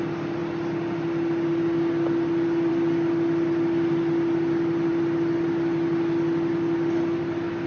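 A kitchen appliance's fan running steadily: an even whir with a steady hum.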